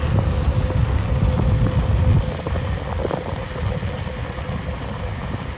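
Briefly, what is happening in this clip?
Car driving on a new asphalt road.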